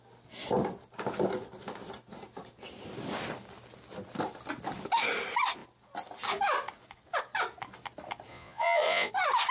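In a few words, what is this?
dog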